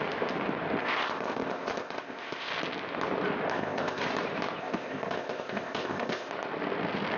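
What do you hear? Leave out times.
Many fireworks and firecrackers going off at once, a dense and unbroken barrage of bangs, pops and crackles with no pause.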